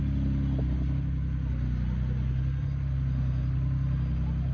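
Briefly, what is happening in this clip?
Heavy earthmoving-site diesel engine running steadily under load.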